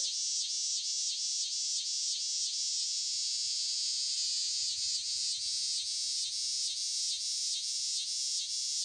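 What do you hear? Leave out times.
Cicada singing close by.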